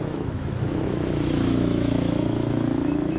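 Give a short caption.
Street traffic noise.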